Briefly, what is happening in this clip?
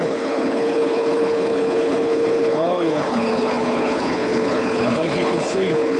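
Kirby Avalir G10D upright vacuum cleaner running on a rug, its motor giving a steady humming tone over a rush of air.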